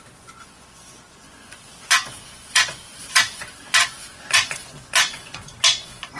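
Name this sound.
expansion tank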